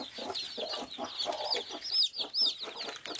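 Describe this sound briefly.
Newly hatched chicks peeping: a rapid run of short, high, falling cheeps, with lower clucking from a hen.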